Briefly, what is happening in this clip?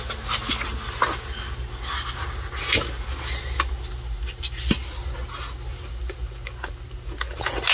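Pages of a large hardcover photobook being turned and handled.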